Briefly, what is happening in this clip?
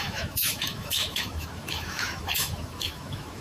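Scattered short crackles and clicks of fast-food packaging being handled: paper wrappers and a cardboard chicken bucket.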